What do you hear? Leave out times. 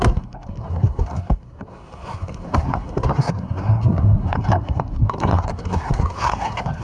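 Handling noise: rubbing, knocking and clattering on the camera payload as it is moved and carried, over a constant low rumble.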